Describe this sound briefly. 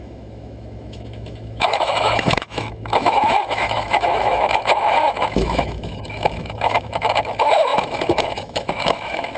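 Traxxas Stampede 4x4 VXL electric RC truck driving, heard from a camera mounted on it: the brushless motor's whine rising and falling with the throttle over tyre and chassis rattle on deck boards and hard floor.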